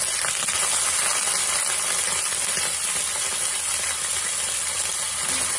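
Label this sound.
frying potatoes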